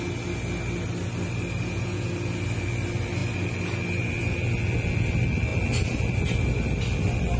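Upright freezer's condensing unit running: the compressor hums and the condenser fan motor, fitted with new bearings, turns smoothly. The remaining noise is the compressor, and the fan motor now runs well. A steady hum with a thin high whine grows gradually louder, with a few light clicks near the end.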